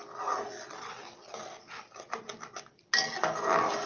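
Metal ladle stirring a thick gravy in a stainless steel kadhai, scraping and clinking against the pan. The scraping gets louder about three seconds in and stops abruptly at the end.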